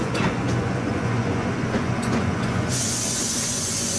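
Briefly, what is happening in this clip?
Akasawa Forest Railway's narrow-gauge train running slowly, heard from an open passenger car: the small locomotive's engine and a steady rolling rumble, with wheels clicking over rail joints.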